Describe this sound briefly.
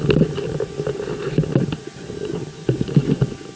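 Low rumbling noise with irregular knocks and thumps on an open field microphone.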